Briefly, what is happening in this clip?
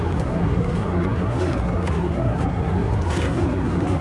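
Tugboat's diesel engines running with a low, steady drone, mixed with wind rushing on the microphone.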